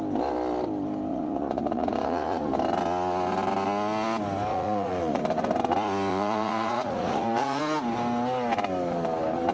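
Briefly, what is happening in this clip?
Motocross bike engine revving hard and easing off again and again.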